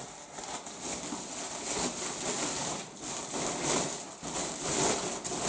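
Thin plastic bag rustling and crinkling as it is handled, in a steady irregular crackle.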